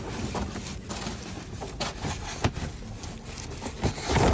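Cardboard box flaps being pushed and rubbed against the plastic housing of a hose reel, with scattered sharp clicks and knocks and a louder scraping thump near the end.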